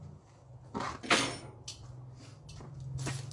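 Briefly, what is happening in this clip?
Several sharp metal clanks and scrapes of steel tongs knocking against a charcoal grill and digging in the coals.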